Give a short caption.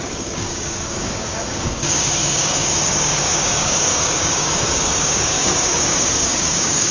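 Steady running noise of a parked Boeing 737 on the apron, heard from its doorway.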